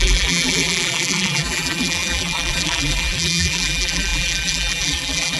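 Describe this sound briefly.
Babyliss Pro cordless detailer trimmer running with a steady electric buzz as its T-blade edges hair at the hairline and beard line. The buzz brightens briefly a few times.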